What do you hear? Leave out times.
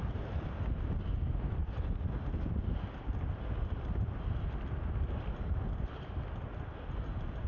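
Steady wind rush buffeting the microphone of a camera on a moving two-wheeler, with the low rumble of the ride beneath it.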